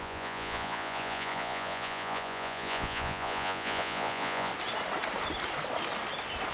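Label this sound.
stream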